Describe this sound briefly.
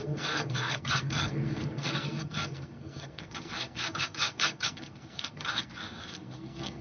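Palette knife scraping texture paste of clear gesso and baking powder across a stencil onto a paper page, in many quick repeated strokes.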